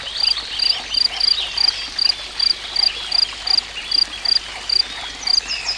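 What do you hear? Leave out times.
Chorus of frogs and insects.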